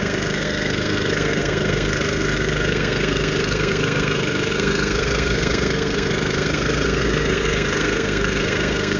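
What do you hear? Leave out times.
Diesel-engine high pressure washer running steadily under load, the pump driving a jet through its narrowest nozzle.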